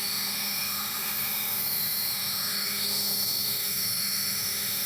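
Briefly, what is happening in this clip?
Esky CPX electric RC helicopter in flight: a steady high whine of its motor and spinning rotors, the pitch shifting as it manoeuvres.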